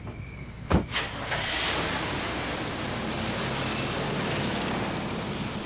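A vehicle door slams shut about a second in, followed by a pickup truck driving off with a steady rushing noise.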